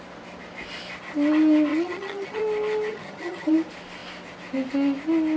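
A young girl humming a wandering tune of held, gliding notes, starting about one and a half seconds in. Under it, a marker scratches on paper as she draws.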